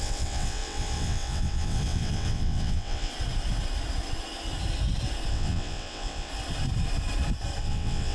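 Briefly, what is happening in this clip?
MAF Pro benchtop band saw running and cutting a curve through a block of wood about 1.5 inches thick: a steady machine hum with the blade's cutting noise, its level wavering as the wood is fed and turned.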